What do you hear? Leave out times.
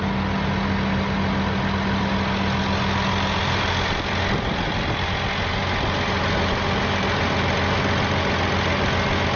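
The Komatsu 11-litre intercooled turbocharged diesel of a Steiger SM-325 Panther IV tractor running steadily under load while pulling a chisel plow.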